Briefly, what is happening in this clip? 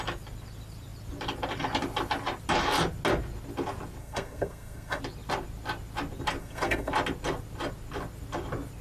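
Small metal clicks and rattles of battery cables being fastened by hand: cable lugs fitted and a terminal nut tightened on a positive bus bar.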